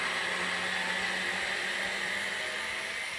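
Parkside PSF 4.6 A1 cordless screwdriver running steadily as it drives a wood screw into a wooden block, with motor and gearbox whine, easing off at the very end. The tool is running on a charge of about a minute.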